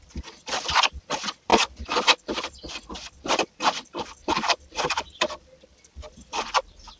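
Plastering trowel spreading a thin first coat of Thistle Multi-Finish skim plaster on a wall: a run of short scraping strokes, two or three a second, with a lull near the start.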